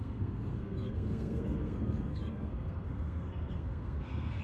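A steady low rumble with a few short, high chirps from small birds, each falling quickly in pitch, scattered through it.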